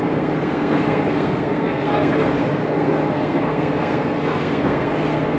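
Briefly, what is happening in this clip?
Steady engine and road drone heard from inside a moving vehicle, with a constant low hum, and people talking in the background.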